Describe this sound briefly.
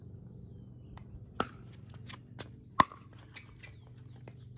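A pickleball rally.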